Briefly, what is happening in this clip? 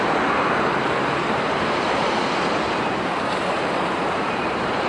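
Steady wind and water noise: waves washing with wind on the microphone, and a faint low hum underneath.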